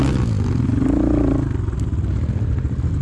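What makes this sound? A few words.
motorcycle engine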